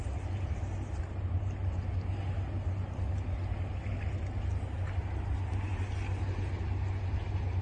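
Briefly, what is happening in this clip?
Steady low rumble of wind buffeting the microphone, with a fainter wash of noise above it.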